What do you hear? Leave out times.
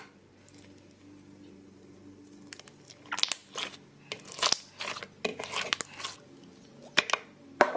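Clear glitter slime being squished and stretched in a plastic bowl, giving irregular wet clicks and pops.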